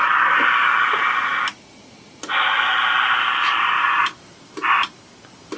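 Receive static hiss from a President Grant SSB CB radio's speaker, set to lower sideband. The hiss cuts off abruptly twice as the mic is keyed for dead-key transmit tests, with a faint click at the switches and a short burst of hiss between the later gaps.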